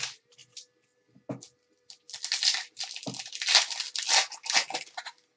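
Foil wrapper of a 2015 Prizm baseball card pack being torn open and crinkled by hand. A few short rustles come first, then a longer stretch of tearing and crinkling from about one and a half seconds in to near the end.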